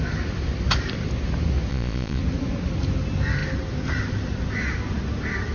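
Crows cawing: four short caws in the second half, over a steady low outdoor background rumble, with a sharp click about half a second in.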